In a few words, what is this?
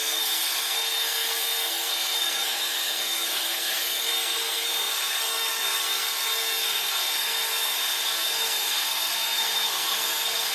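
CNC router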